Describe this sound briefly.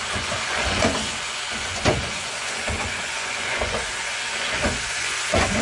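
Hamburger meat and vegetables sizzling in a skillet while a plastic meat chopper is worked through the meat, scraping and knocking against the pan at irregular moments.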